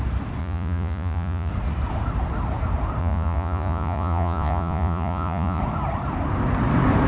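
Outdoor city ambience: a steady low rumble of traffic and wind on the microphone, growing louder near the end.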